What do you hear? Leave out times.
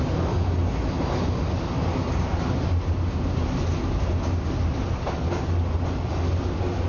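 Tram running along its track, heard from on board: a steady low rumble of wheels and motors with scattered faint clicks from the rails.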